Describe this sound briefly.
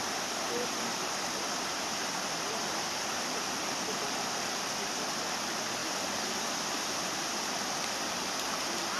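Steady, even hiss of outdoor background noise with no single clear event, and faint distant voices.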